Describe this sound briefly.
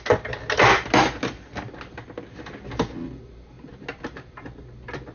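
Plastic clicks and knocks of an instrument cluster's clear lens being handled and fitted onto the cluster housing.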